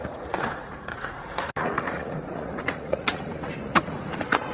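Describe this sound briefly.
Skateboard wheels rolling on concrete, broken by sharp snaps of the tail popping and the deck and trucks slapping down on landings during flip tricks.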